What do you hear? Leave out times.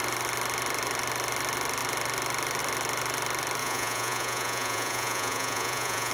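Old film-reel noise: a steady hiss with a low hum and faint mechanical whir, as of a projector running.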